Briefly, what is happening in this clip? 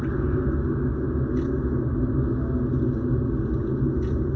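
A car driving, recorded from the car itself: a steady low rumble of road and engine noise.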